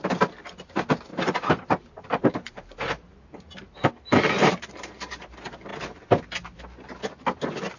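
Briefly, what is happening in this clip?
A microwave oven being taken apart to remove its transformer and capacitor: a run of sharp clanks, rattles and knocks from sheet metal and loose parts. There are a few short whirs of a cordless drill-driver.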